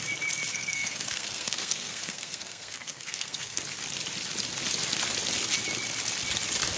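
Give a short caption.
A dense crowd of chukar partridge chicks cheeping together continuously.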